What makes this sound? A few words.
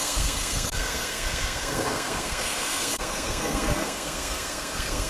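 brazing torch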